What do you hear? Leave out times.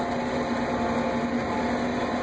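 Self-propelled swather running steadily as it cuts sorghum-sudangrass, heard from inside the cab: an even mechanical drone with a strong steady hum that does not change.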